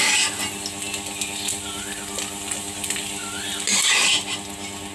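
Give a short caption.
Steel spatula scraping and knocking against a metal kadai while scooping up cooked scrambled egg, in three short bouts.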